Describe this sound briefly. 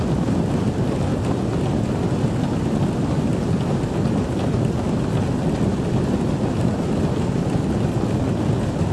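62 prepared DC motors each swing a cotton ball on a thin wire against the top of a 60 cm cardboard box. The many soft strikes on the hollow cardboard merge into a dense, steady mass of tapping that is strongest in the low range.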